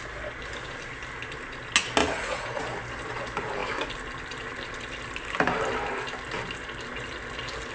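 Pot of rice boiling, a steady bubbling of starchy water, with two sharp knocks: one about two seconds in and another a little past the middle.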